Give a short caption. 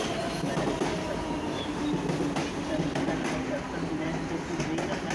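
Electric commuter trains at a platform. First one runs through at speed with rumbling and wheel clatter.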